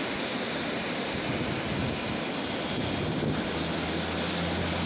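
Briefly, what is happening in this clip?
Airbus A350-900's Rolls-Royce Trent XWB turbofan engines running at low taxi thrust, a steady jet whine and rush.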